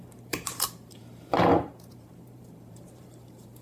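Pliers snipping a tie wire off a plastic tube trap and being handled: three small sharp clicks, then one louder clunk about one and a half seconds in.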